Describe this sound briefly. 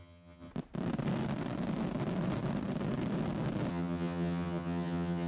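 Aerial firework shells bursting in a finale barrage: a quick run of sharp separate bangs.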